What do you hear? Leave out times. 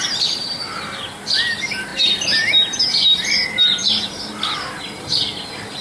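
Small garden songbirds chirping and twittering continuously in quick, high, repeated notes, several birds overlapping.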